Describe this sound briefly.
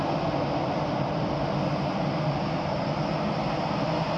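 Steady rushing noise, even in level, with no distinct events.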